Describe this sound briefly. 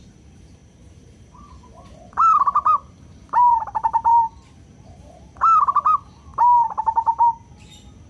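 Zebra dove (perkutut) cooing.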